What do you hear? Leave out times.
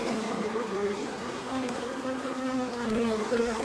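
Honey bees buzzing in numbers around the microphone: a steady, dense hum that wavers a little in pitch.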